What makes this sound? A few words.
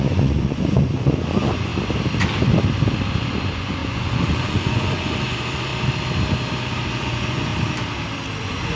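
diesel engine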